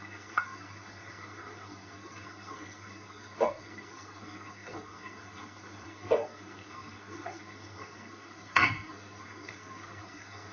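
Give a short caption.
Hoover front-loading washing machine on a wash cycle: wet laundry sloshing and swishing as the drum tumbles. Sharp knocks come now and then.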